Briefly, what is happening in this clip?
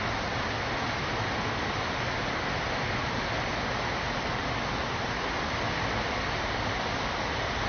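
Heavy rain pouring steadily onto wet pavement, an even hiss that holds throughout.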